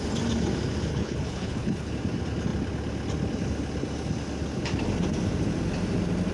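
Komatsu PC130-7 hydraulic excavator's diesel engine running under hydraulic load as the arm and bucket are worked, during a test after its hydraulic reducing valve was cleaned, with the machine's power judged good again. The engine note settles into a steadier hum about four and a half seconds in.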